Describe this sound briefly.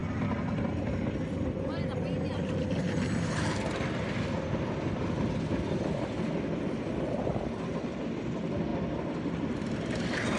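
Bamboo train (norry) running along the track: a steady engine drone and rumble of wheels on the rails, with several brief louder rushes of noise.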